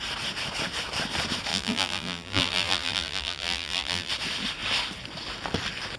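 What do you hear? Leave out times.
Leather being handled and rubbed close to the microphone: scattered small taps and rustles.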